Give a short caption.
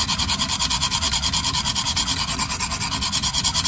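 Rapid back-and-forth strokes of a diamond plate on a KME guided sharpener across a steel knife blade: a continuous scratchy rasping.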